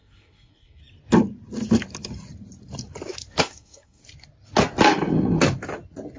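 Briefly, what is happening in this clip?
Knife blade chopping through a melon onto a wooden cutting board: about a dozen sharp single chops with silence between them.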